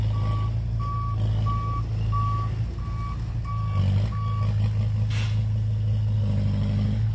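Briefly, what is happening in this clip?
Heavy diesel machinery running steadily.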